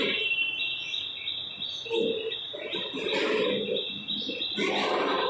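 Chalk scratching and tapping on a chalkboard in short irregular strokes as figures are written. Behind it, birds chirp in a steady run of high repeated notes.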